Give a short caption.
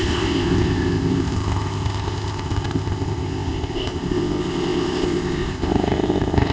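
Royal Enfield Classic 350 single-cylinder engine running while the bike is ridden along.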